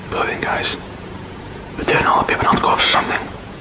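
A man whispering two short phrases close to the microphone, the second starting about two seconds in and lasting a little longer.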